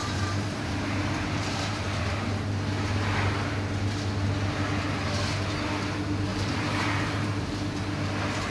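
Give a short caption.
Chickpea (chana) roasting machine running: a steady motor hum.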